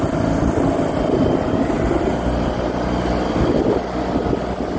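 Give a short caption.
Blackpool Balloon double-deck electric tram running slowly past at close range.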